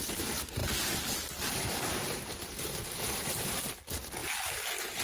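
Tissue paper wrapping rustling and crinkling as hands unfold it, with a brief lull about four seconds in.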